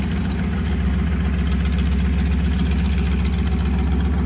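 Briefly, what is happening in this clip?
Light aircraft's piston engine and propeller droning steadily, slowly growing louder as the plane approaches.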